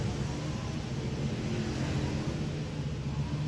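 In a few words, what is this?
engine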